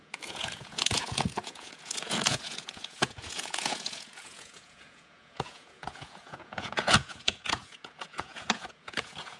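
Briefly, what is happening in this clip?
Packaging of a 2020 Donruss football trading-card box being torn and the cardboard box opened, with irregular rustling, tearing and sharp clicks.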